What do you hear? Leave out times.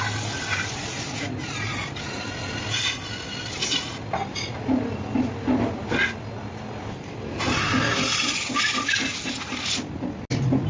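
Aerosol cleaner hissing in several spray bursts with short breaks, sprayed through a straw into the ports of a three-port aluminium manifold to clean out its EGR passages.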